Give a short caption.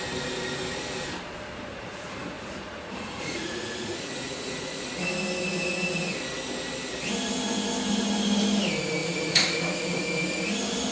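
DeWalt 20-volt cordless drill driving a windshield-removal winder, its motor and gearbox whining as it reels cutting line through the windshield urethane. The speed changes several times as the trigger is eased and pressed.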